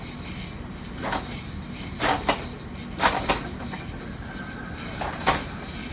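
Plastic baby activity jumper rattling and clacking as the baby moves in it: about half a dozen short rattles spread over a few seconds.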